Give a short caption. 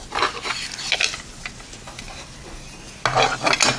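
A plastic clothes hanger and a baby's cotton sweater being handled on a tabletop: scattered clicks, taps and rustles.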